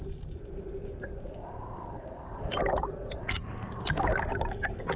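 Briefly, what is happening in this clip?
Underwater sound picked up through a camera housing.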